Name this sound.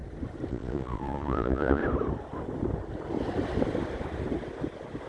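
waves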